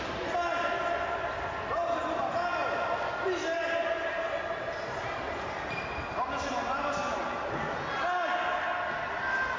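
Young futsal players shouting and calling to each other in a reverberant sports hall, with several thuds of the ball being kicked and bouncing on the hard floor.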